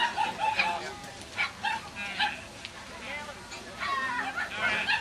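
A dog barking and yipping now and then over people talking in the background.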